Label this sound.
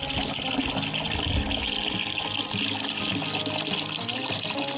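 water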